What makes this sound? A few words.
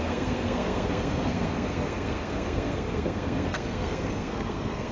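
train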